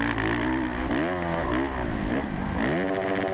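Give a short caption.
Kawasaki KX450F single-cylinder four-stroke motocross engine under race throttle, its pitch climbing and dropping again and again as the rider revs it out, shifts and backs off between jumps and corners.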